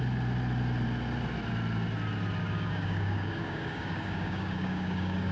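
Diesel engine of a Terex TR100 mining dump truck running steadily, its note dropping a little about one and a half seconds in.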